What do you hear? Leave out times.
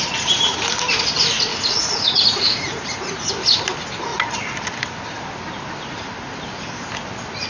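A chorus of small songbirds chirping and twittering, coming and going in busy bursts.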